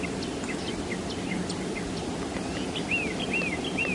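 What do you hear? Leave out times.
Wild birds calling: scattered short chirps.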